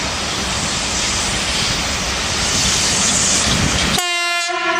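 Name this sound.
freight train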